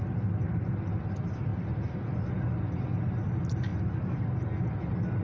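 Steady cabin noise of a moving Honda car heard from the back seat: an even, low road and engine rumble.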